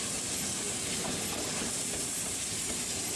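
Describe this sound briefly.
A1 Pacific steam locomotive 60163 Tornado coming in with a steady hiss of steam.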